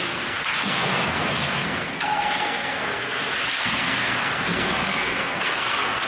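Ice hockey play in an arena: skates scraping the ice in surges, with repeated thuds and clacks of sticks, puck and boards.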